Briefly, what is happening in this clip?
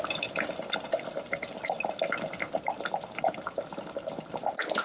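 Thick tomato-and-cream gravy simmering at a boil in an Instant Pot's steel inner pot, bubbles bursting in quick, irregular plops.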